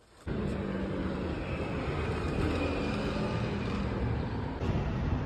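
City street traffic: cars driving along the road, a steady loud rumble and hiss that begins abruptly about half a second in, after a near-quiet start.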